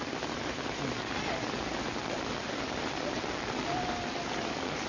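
Heavy rain falling steadily, an even dense hiss of drops on hard surfaces, with faint voices in the background.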